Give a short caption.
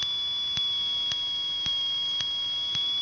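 Steady high-pitched electrical whine in a Cessna 152's intercom audio, the alternator whine that follows engine speed.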